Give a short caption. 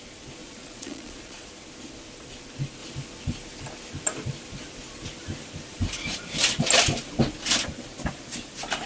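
Kitchen handling noise while onion rings are separated and laid on a dish: soft, irregular low thumps.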